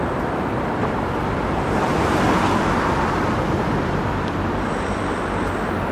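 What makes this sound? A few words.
freight train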